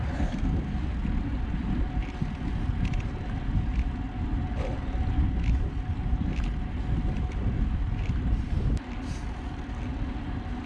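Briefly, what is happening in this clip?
Wind buffeting the microphone of a handlebar-mounted camera on a road bike at speed, over the hiss of tyres on asphalt. A car passes.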